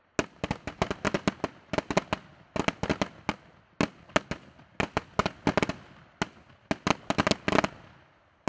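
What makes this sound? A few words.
fireworks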